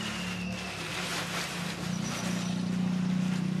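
A motor vehicle engine running nearby: a steady low hum under a rushing noise that grows louder in the second half.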